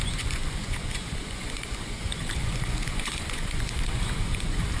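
Steady low rumble of river water sloshing and buffeting, picked up by a GoPro strapped to a dog's back as the dog moves through the water, with scattered small splashes and clicks.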